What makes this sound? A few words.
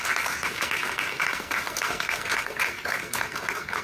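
audience applause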